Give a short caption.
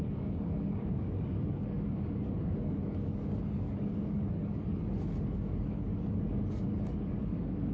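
Cabin noise of an Airbus A320-214 on short final, its CFM56 engines and the airflow making a loud, steady rumble with a low hum.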